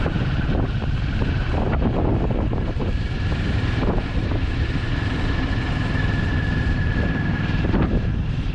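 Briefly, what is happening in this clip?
Kawasaki Vulcan S 650 parallel-twin engine running while riding at road speed, with wind noise on the microphone.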